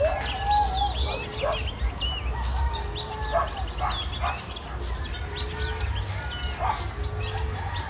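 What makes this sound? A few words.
birds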